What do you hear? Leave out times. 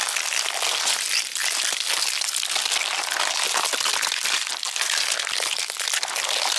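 Dense, continuous crackling and crinkling, presented as the sound of an ant swarm chewing.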